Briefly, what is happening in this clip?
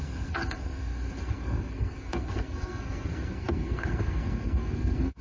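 Plastic push-type retaining clips on an engine-bay upper cover clicking as their centres are pressed down to release them.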